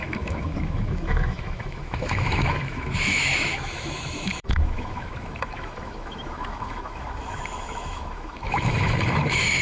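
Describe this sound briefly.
A scuba diver breathing underwater on an open-circuit regulator.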